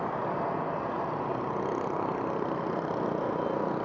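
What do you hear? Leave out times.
Steady urban road traffic.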